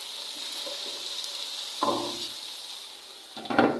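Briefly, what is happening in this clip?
Onions and potato cubes sizzling faintly in oil in a pan.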